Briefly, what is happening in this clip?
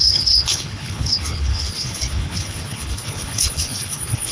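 Insects calling.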